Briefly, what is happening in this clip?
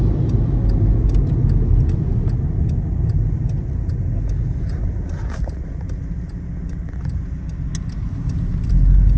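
Cabin noise of a moving car.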